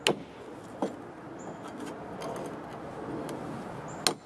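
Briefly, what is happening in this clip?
Hammer striking a nail to drive it back out through a wooden deck stair board: sharp blows in quick bursts of three to six, a few with a short metallic ring.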